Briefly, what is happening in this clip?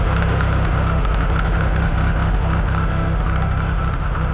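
1950 Fordson Major E27N's 4.4-litre four-cylinder side-valve engine, running on TVO (tractor vaporising oil), running steadily at idle.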